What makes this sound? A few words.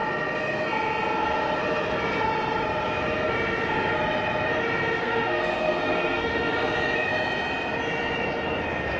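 siren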